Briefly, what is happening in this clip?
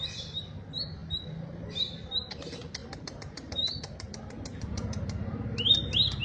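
White-rumped shama singing: a varied run of clear whistled notes and glides, sharp chips and a fast ticking trill.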